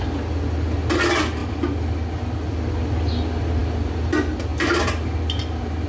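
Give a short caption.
A metal ladle clinking and knocking against an aluminium karahi as cooking oil is ladled in, about ten separate clinks spread out over a steady low hum.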